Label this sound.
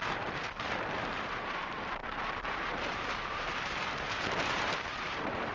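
wind noise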